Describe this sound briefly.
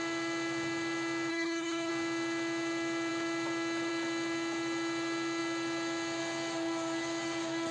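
Wood-Mizer WM4500 industrial band sawmill running and sawing through a log with a steady, even whine.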